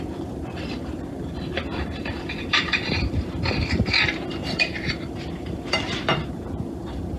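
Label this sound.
knife on plate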